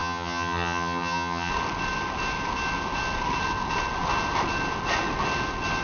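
Paducah & Louisville Railway freight train running along the track: a steady rumble and rail noise, with faint repeated clicks of the wheels.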